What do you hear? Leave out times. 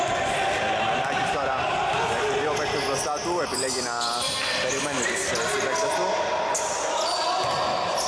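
Basketball dribbled and bouncing on a wooden gym court during live play, with players' voices echoing in the hall.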